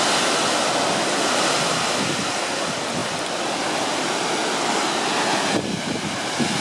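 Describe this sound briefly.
Breaking ocean surf surging through a rock arch and into a sea cave.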